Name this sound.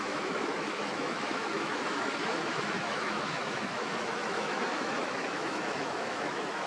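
rushing noise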